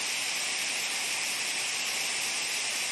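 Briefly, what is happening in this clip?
Heavy rain falling steadily on a vegetable garden, pattering on leaves, plastic pots and puddled ground.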